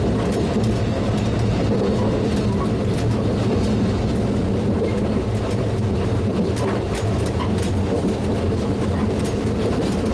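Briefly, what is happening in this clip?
A WT3000 diesel railcar running, heard from the gangway between two cars: a steady engine and running drone, with scattered clicks and knocks from the steel gangway plates shifting against each other and from the rail joints.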